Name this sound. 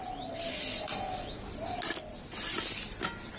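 steel bowls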